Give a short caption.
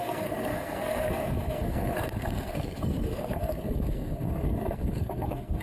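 Wind buffeting the microphone and water rushing along the hull of a heeled racing sailboat.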